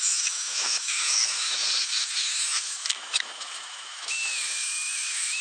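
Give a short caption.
Cordless drill driving a homemade wooden lathe, spinning a wooden wand blank while sandpaper is held against it: a high motor whine with sanding hiss.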